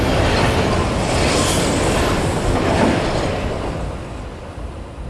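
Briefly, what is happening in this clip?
Passenger train passing through a station at speed without stopping.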